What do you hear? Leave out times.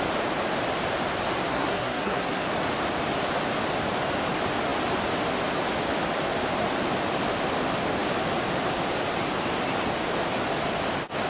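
Surf breaking onto a beach: a steady wash of whitewater and waves, broken by three momentary dropouts.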